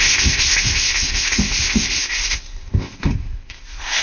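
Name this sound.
hand sanding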